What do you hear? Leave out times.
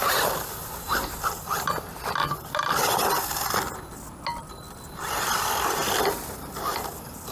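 Brushless RC monster truck on a 3S battery, driven in repeated short bursts of throttle. Its motor and drivetrain whine in uneven surges, with the tyres scrabbling over dirt and straw.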